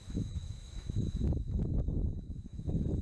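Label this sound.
insects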